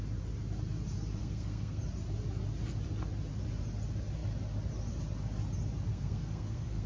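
Steady low outdoor rumble, with faint short high-pitched chirps repeating about once a second.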